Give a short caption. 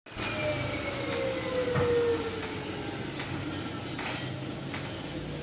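Workshop noise during exhaust fitting.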